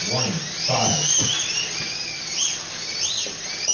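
Several slot cars' small electric motors whining at high pitch, each whine rising and then falling away again and again as the cars speed up and slow down around the track, the whines overlapping.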